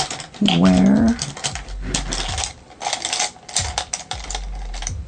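Rummaging for a makeup brush: a quick, uneven run of clicks and clatters as small hard brush handles and makeup items knock together.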